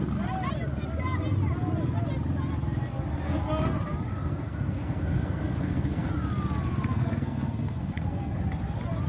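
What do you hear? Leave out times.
A siren wailing.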